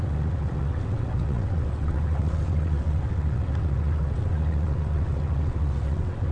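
Air-cooled flat-six engine of a 1978 Porsche 911SC, heard from inside the cabin, running at an even speed as a loud, steady drone that holds one pitch.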